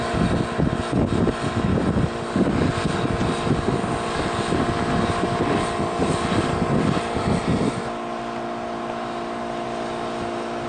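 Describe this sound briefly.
Self-propelled railroad track maintenance machines, with their diesel engines running in a steady drone. In the first part there are many low knocks and clunks.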